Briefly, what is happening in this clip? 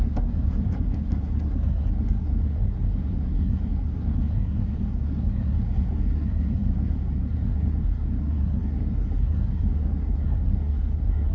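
Honda K20A2 2.0-litre four-cylinder engine in a Lotus Elise starting up and settling into a steady idle, heard from inside the cabin.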